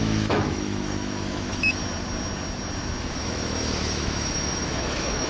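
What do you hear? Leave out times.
Wind buffeting on the microphone and the rumble of the Gotway MCM4 electric unicycle's tyre rolling over a paved path, with a thin steady high whine throughout.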